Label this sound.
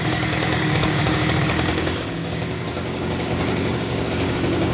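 brush cutter engine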